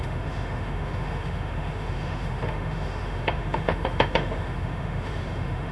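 Metal wrench clicking and clinking against the brass air-line fitting on top of a truck's air spring as the fitting is loosened, with a quick run of sharp clicks about three seconds in. A steady low rumble runs underneath.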